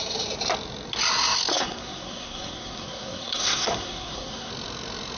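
Miniature radio-control servos in a 1/8-scale Jaguar E-Type model whirring twice briefly as they close the rear hatch and a door, each movement beginning and ending with a small click, with a separate click about half a second in.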